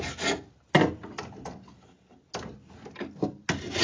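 Surform rasp scraping along the corners of a square wooden blank, rounding it off: about four rasping strokes, each under a second, with short pauses between.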